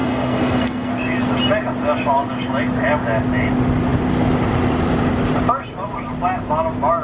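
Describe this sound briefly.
Boat engine running with a steady low hum.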